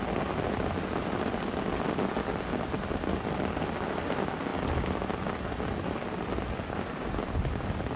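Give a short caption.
Steady rain falling on grass and mud, an even hiss.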